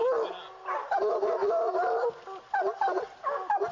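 A pack of bear hounds baying together, many drawn-out voices overlapping in a continuous chorus. The chorus breaks into more separate bays in the second half. This is the pack hot on a bear.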